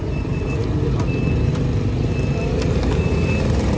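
Steady low rumble of a heavy vehicle engine running close by, with a short high beep repeating at an even pace. A few sharp cracks of thin wooden crate slats being pried off.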